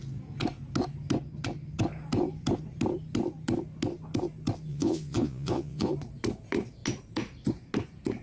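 Stone pestle pounding chilies and shallots in a deep stone mortar: even knocks about three a second, starting about half a second in.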